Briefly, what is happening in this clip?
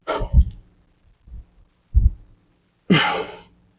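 A man breathing out hard in three short sighs from exertion during bodyweight exercise.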